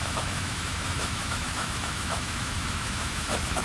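Large kitchen knife sawing through the crisp crust of a round bread roll, with faint scattered crackles as the crust gives way, over a low steady hum.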